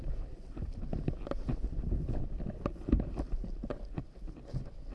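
Wind rumbling on the microphone, with many short knocks and rustles from handling and movement.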